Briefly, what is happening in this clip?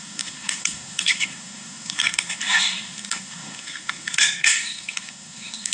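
Hobby knife blade scraping and prying at the circuit board inside a plastic radio transmitter module case, in small scattered clicks and scrapes as the board is cut free.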